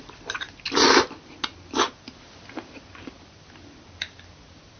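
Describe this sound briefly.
Chopsticks and a ceramic noodle bowl being handled, giving a few light, sharp clicks.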